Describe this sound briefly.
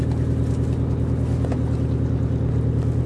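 A tugboat's diesel engine running steadily, its note shifting several times.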